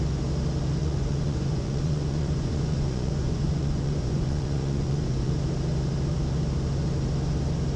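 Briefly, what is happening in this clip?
Helicopter in cruising flight heard from inside the cabin: steady engine and main-rotor noise with a constant low hum that does not change.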